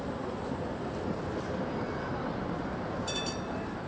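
Tatra T3 tram passing close on snowy street rails, a steady rumble of wheels and running gear. About three seconds in, a bell rings briefly.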